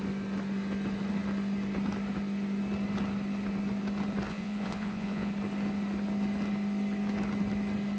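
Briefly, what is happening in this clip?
Mercury 115 hp Pro XS four-stroke outboard running at a steady, even pitch.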